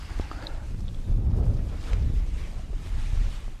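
Wind buffeting the microphone: a low rumble that swells in a gust about a second in and eases off near the end.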